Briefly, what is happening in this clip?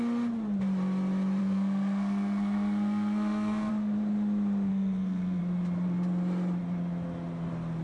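Renault Clio 2 RS's 2.0-litre four-cylinder engine, heard from inside the cabin, pulling hard round a race track.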